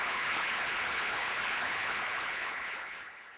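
Audience applauding: dense, even clapping that starts to die away near the end.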